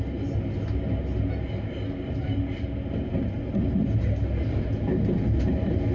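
Tobu Skytree Line commuter train running at speed, heard from inside the passenger car as a steady low rumble. A couple of wheel knocks come about three and a half and four and a half seconds in.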